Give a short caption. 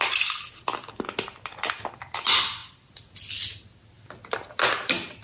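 Hard plastic toy cases and a makeup palette handled and opened by hand: irregular clicks, snaps and taps of plastic, with short stretches of rustling between.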